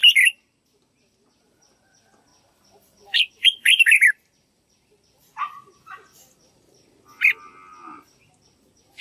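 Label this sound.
bulbul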